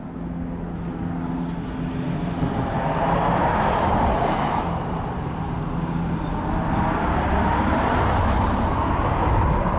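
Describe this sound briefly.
A heavy diesel engine idling with a steady low hum.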